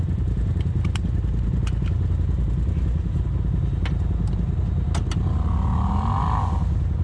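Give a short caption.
Polaris RZR side-by-sides idling while stopped, heard from in the cab: a steady low engine drone with scattered light clicks and knocks.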